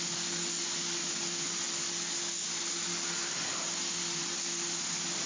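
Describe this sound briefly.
Gravity-feed compressed-air spray gun hissing steadily as it sprays primer onto car bodywork, with a steady low hum underneath.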